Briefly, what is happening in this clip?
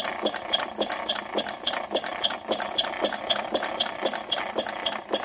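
Model Corliss steam engine running, its valve gear and exhaust beating out a rapid, even rhythm.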